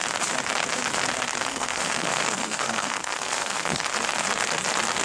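Steady rain falling, with many small ticks of drops hitting a surface close by.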